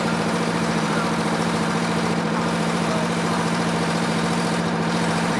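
Fire engine's engine running steadily with an even hum, driving the pump that feeds the hoses connected at its panel.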